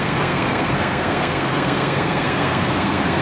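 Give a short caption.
Tractor-mounted combine harvester at work: the Sonalika WT60 tractor's diesel engine runs steadily under load, driving the header and threshing machinery as it cuts the standing crop, in a continuous dense mechanical din with a low engine hum.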